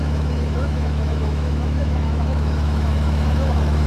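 Fire truck engine idling close by: a steady low hum that holds even throughout.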